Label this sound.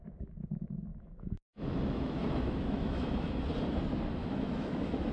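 freight train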